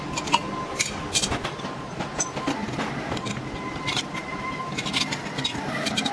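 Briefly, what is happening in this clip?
Machine shop sounds: irregular metal clinks and knocks over a steady machine whine.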